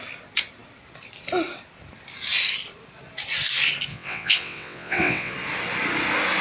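Small die-cast metal toy cars clicking sharply as they are set down and pushed on a tiled floor, between short hissing swishes. A steady rushing hiss sets in about four and a half seconds in.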